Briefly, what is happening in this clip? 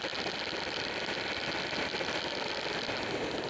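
Buell 1125R's V-twin engine running at road speed under a steady rush of wind noise on the camera's microphone.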